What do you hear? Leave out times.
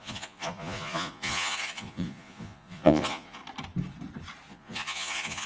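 Socket ratchet clicking in a dozen or so short bursts with pauses between, as the oil filter housing cap is snugged up with an oil filter cap socket.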